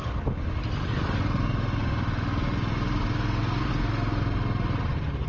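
Royal Enfield Bullet 350's single-cylinder engine running steadily under the rider as the motorcycle rides along, a continuous low thumping. A single brief click sounds about half a second in.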